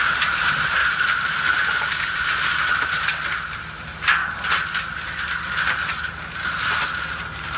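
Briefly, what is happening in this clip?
FAE forestry mulcher on a Fendt 936 tractor shredding brush: a steady high whine over the tractor's six-cylinder diesel engine under load.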